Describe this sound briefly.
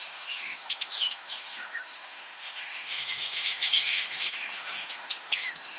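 Budgerigars chirping and chattering: a steady stream of short, sharp, high calls.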